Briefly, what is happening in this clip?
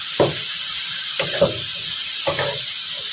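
Diced tempeh, eggplant and anchovies sizzling in a wok with a little water added, while a wooden spatula stirs them with frequent irregular knocks and scrapes against the pan.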